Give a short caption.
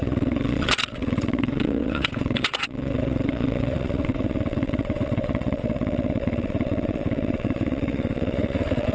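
Honda enduro motorcycle engine running while riding off-road, its pitch rising and falling with the throttle.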